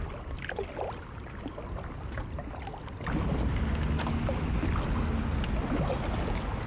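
Kayak out on a river: water moving around the hull, with low wind rumble on the microphone that grows louder about three seconds in.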